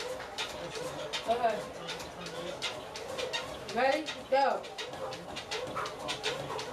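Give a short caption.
A person exercising on a treadmill: rapid footfalls and clatter on the belt, with several short voiced breaths that rise and fall in pitch.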